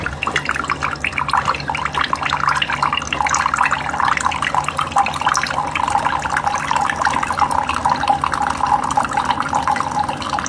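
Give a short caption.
Two Keurig single-serve coffee makers brewing at once: thin streams of coffee trickle and splash into glass mugs over a low steady hum from the brewers.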